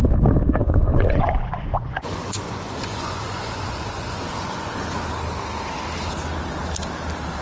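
About two seconds of loud, low knocking and rumble close to the microphone, then a sudden change to the steady rushing wash of a flooded, fast-moving creek, with a faint low rumble under it and two soft clicks.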